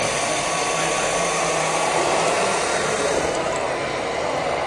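Radio-controlled tipper truck with a loaded trailer driving at a crawl: a steady whirring hiss from its electric drive and gearbox.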